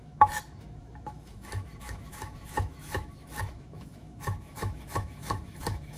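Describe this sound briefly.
Chef's knife slicing a red bell pepper into strips on a wooden cutting board.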